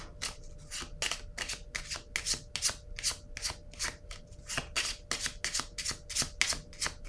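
A deck of tarot cards being shuffled by hand: a steady run of quick, soft card strokes, several a second.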